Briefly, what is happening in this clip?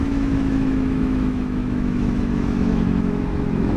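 Sport motorcycle engine running loud at road speed, its pitch climbing and falling with throttle and gear changes several times, over a steady rush of wind.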